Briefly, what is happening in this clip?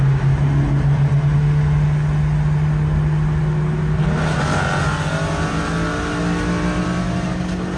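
Car engine and exhaust pulling at highway speed over steady road and wind noise.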